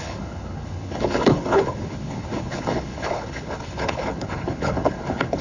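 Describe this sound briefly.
Metal hand tools being handled while working on a scooter: scattered clinks and short rattling clatters of a ratchet, sockets and bolts.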